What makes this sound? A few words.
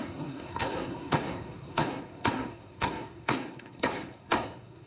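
hammer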